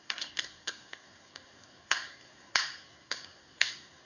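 Plastic back cover of a QMobile Power 5000 feature phone being pressed onto the handset over the fitted battery, its clips snapping into place: a few small clicks, then four louder sharp snaps about half a second apart.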